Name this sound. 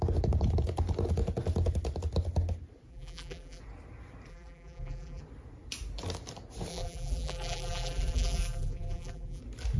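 plastic mailer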